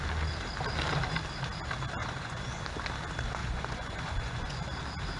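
Footsteps through wet forest undergrowth under a steady hiss of rain, with a few sharp ticks.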